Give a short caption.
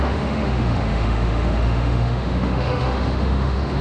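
Street traffic with a double-decker bus's engine running low as the bus drives past.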